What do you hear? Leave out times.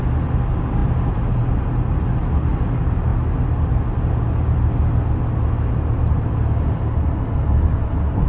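Steady road and engine noise of a car at highway speed, heard from inside the cabin.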